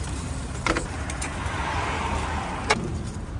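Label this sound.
rumble and clicks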